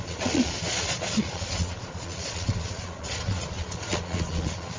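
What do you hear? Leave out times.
Sheets of paper being handled and folded by hand: repeated short rustles and crinkles.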